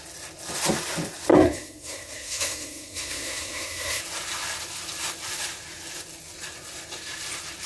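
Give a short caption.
Kitchenware clattering as glass jam jars, their lids and a spoon or ladle are handled to fill and close the jars.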